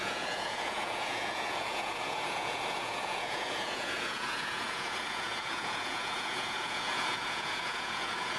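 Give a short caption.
Handheld gas torch burning with a steady hiss, its flame heating copper and brass pipe fittings for sweat-soldering.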